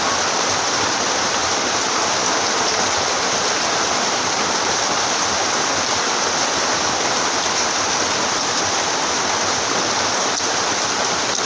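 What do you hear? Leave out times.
Steady heavy rain, an even hiss.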